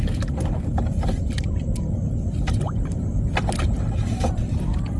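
A small boat's engine running steadily, with scattered light clicks and knocks over the low rumble.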